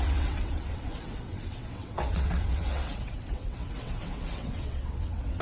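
Low background noise with no calls, broken by two faint short taps, one about two seconds in and one near the end.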